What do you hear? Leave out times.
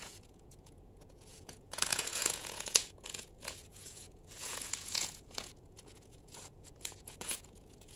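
Clear plastic wrapping and bubble wrap crinkling and tearing as it is cut with scissors and pulled open by hand.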